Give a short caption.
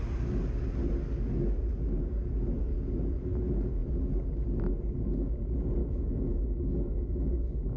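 Steady rumble of wind buffeting a bike-mounted microphone, with tyre noise from a bicycle rolling downhill at speed.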